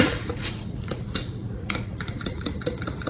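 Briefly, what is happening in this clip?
Metal spoon stirring melted honey butter in a small bowl: a quick, irregular run of light clicks and taps of the spoon against the bowl.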